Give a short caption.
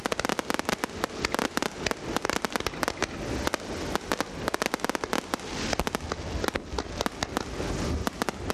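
Fireworks display: a rapid, unbroken barrage of shells bursting.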